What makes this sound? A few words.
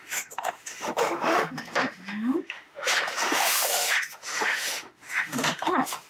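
zipper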